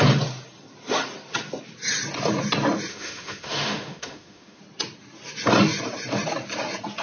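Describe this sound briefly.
Scattered clicks, knocks and rubbing from hand work on a plywood table saw fence.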